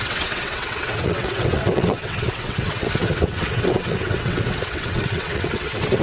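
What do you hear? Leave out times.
Boat engine idling steadily, mixed with wind and sea noise.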